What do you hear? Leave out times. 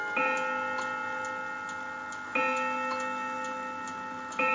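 Seth Thomas chiming mantel clock with a 124 movement finishing its chime tune.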